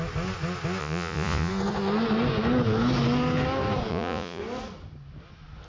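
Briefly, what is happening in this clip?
2017 Arctic Cat M8000 ProClimb snowmobile's two-stroke twin engine idling steadily.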